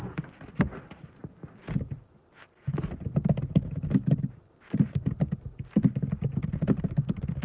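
Typing on a computer keyboard: scattered keystrokes at first, then two quick runs of keystrokes, the second stopping just before the end.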